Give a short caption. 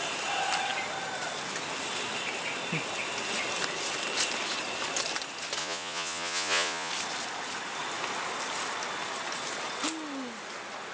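Footsteps and rustling of people walking a dry, leaf-littered dirt path, over a steady hiss.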